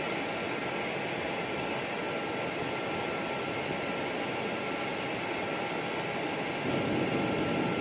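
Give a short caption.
Jet airliner's engines running during a ground engine run-up.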